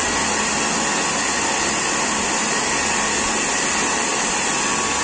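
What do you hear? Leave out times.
Handheld electric hair dryer running steadily on a dog's wet coat, a constant blowing rush with a faint steady whine.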